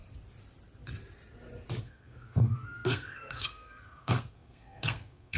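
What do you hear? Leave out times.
A metal fork stirring and mashing a potato mixture in a bowl.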